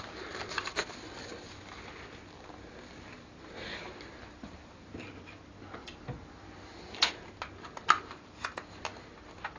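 Light handling noise from a clear plastic container and a plastic exercise ball: soft rustling and crinkling with scattered small plastic clicks, a couple of them sharper in the second half.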